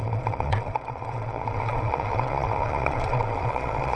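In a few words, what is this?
wind noise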